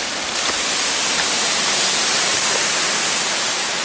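Steady rush of strong wind through woodland trees, with a few faint pops from a wood campfire burning close by.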